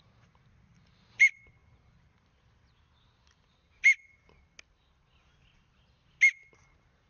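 A person whistling three short, sharp, loud whistles evenly spaced about two and a half seconds apart, a recall whistle for a free-flying pet budgie.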